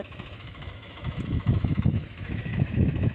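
Tractor engine running out in the field as it harvests sorghum, with low, uneven rumbling swelling up in the middle for about two seconds.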